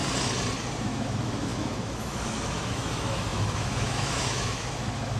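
Street traffic noise: a steady rumble of road traffic, with passing cars swelling up about half a second in and again about four and a half seconds in.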